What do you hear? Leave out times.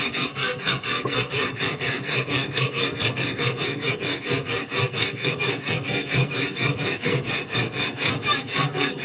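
A whetstone on a guided-rod sharpening system rasping along a chef's knife edge in quick, even back-and-forth strokes, a steady gritty grinding of stone on steel.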